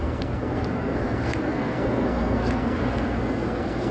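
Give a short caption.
Utility-knife blade scraping and shaving a slender wooden fishing float.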